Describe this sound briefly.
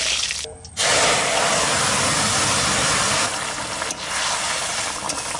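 Cumin seeds sizzling in hot mustard oil in a wok.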